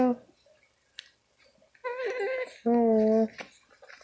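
A woman's voice making short wordless hums, three of them, with a near-silent gap broken by a couple of faint clicks.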